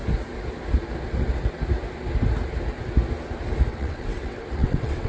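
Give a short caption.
A diamond-cut carbide burr rolled and pressed by hand across a patch of modelling clay on a paper pad, imprinting a diamond texture. It makes soft, irregular low bumps and rubbing over a faint steady background hum.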